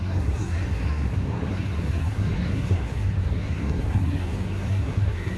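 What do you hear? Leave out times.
Union Pacific double-stack intermodal freight train rolling through a grade crossing: a steady rumble and clatter of container well cars passing.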